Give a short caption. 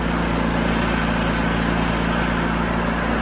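John Deere 317 garden tractor's twin-cylinder engine running steadily at a constant speed while the tractor drives through snow.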